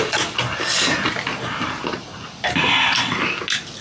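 Close-up eating sounds: chewing kimchi and rice, with a few sharp clicks of chopsticks against bowls.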